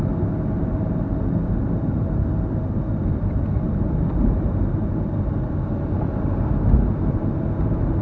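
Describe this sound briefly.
Car driving through city traffic: a steady low rumble of road and engine noise.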